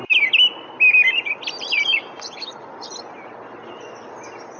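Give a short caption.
American robin singing: short warbled phrases in quick runs of several.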